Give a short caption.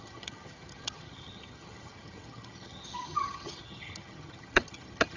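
Wood fire crackling with scattered sharp pops.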